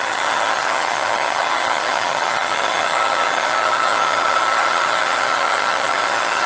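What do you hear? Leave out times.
Raychem heat gun running steadily while shrinking heat-shrink tubing over a wire splice: a steady blowing rush with a single high whine that creeps slightly higher in pitch.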